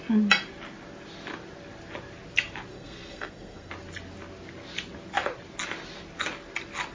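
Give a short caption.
Irregular clinks and clatters of utensils against dishes and bowls.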